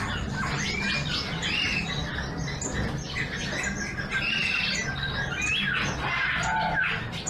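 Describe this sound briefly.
Eurasian bullfinch singing: a steady run of short chirps and whistled notes.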